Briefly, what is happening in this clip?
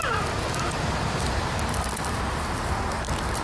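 Young puppy whimpering.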